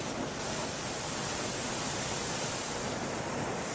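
Hot-air balloon's propane burner firing overhead: a loud, steady rushing hiss.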